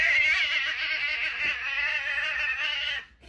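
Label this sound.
cat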